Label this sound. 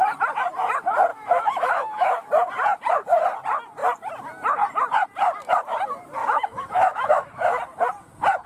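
dog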